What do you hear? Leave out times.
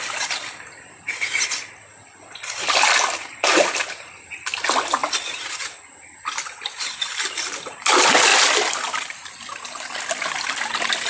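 A hooked snakehead (haruan) thrashing at the water surface.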